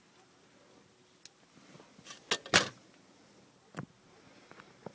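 A few sharp plastic clicks and knocks from handling the dashboard's removed trim strip and its plastic clips, the loudest a little under three seconds in and another about four seconds in.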